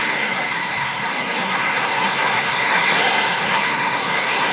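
Fire trucks' engines running steadily to drive their pumps: a constant drone and hiss with faint steady tones in it.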